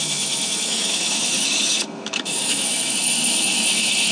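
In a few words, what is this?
electric screwdriver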